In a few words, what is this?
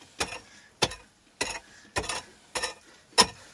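pickaxe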